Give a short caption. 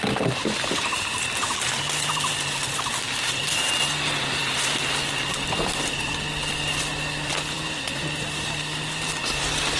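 Leaves rustling and twigs snapping in short clicks as green plums are plucked by hand from the branches.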